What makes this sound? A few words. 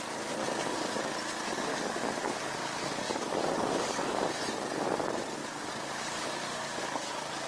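motorcycle engine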